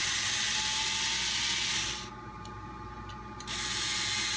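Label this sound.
electric screwdriver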